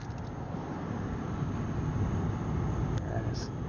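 Steady low rumble of road and engine noise heard inside a car's cabin as it moves slowly in traffic, with a few faint clicks near the start.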